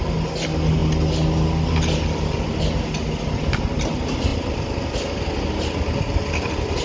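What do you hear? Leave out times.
Heavy construction machinery engine running steadily.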